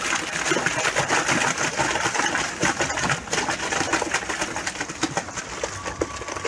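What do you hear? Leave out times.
Barn gutter cleaner running: its chain conveyor dragging manure along the gutter, with a steady run of irregular clanks and rattles from the chain and paddles.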